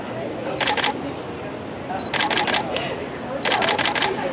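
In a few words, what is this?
camera shutter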